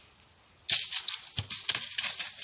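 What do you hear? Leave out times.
Dry leaf litter on a forest floor crackling and rustling, with scattered sharp snaps.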